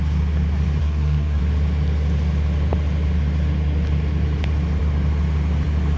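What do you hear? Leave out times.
Truck engine running steadily to power a truck-mounted crane's hydraulics, a low even hum.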